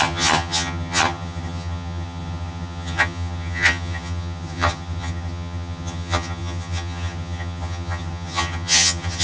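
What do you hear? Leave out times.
Socket ratchet clicking in short runs as a car battery's terminal clamp nuts are tightened, with scattered sharp metal clicks and taps.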